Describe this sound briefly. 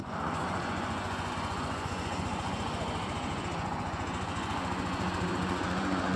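Yamaha NMAX 155 scooter's single-cylinder four-stroke engine idling steadily.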